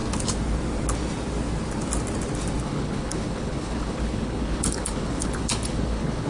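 Computer keyboard keys being typed on in scattered single clicks, with a quick run of about four louder clicks about four and a half seconds in.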